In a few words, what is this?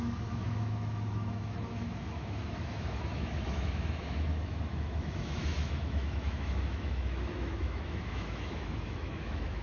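freight train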